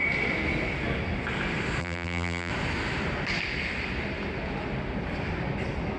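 An ice hockey referee's whistle blows one steady blast about a second long, then a couple of sharp stick-on-puck clacks sound against the steady hum of the rink.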